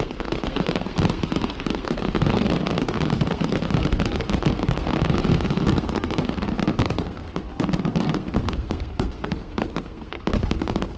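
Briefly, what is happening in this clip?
Aerial fireworks display going off: a dense, continuous run of bangs, pops and crackles, with no let-up.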